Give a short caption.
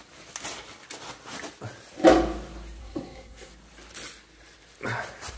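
Irregular metallic knocks, clicks and rubbing as the stiff decompression lever on an old Lister diesel engine is worked by hand.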